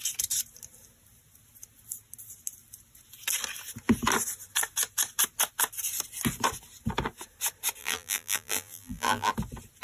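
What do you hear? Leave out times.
An old book page torn by hand.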